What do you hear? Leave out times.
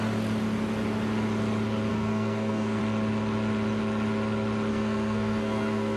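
Heavy diesel trucks labouring uphill on a steep mountain road, their engines holding a steady, loud pitch under load in a low gear.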